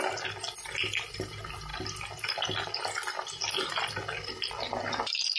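Parboiled drumstick (moringa pod) pieces sizzling and crackling in hot mustard oil, stirred with a slotted spoon. The sizzle is water left in the boiled pods cooking off in the oil; once it dies down, the pieces are done.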